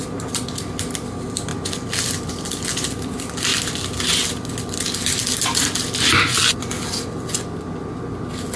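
A knife cutting through a red onion on a wooden cutting board, and the onion's dry papery skin being peeled off by hand: irregular crackling and crunching, with a few louder crunches midway.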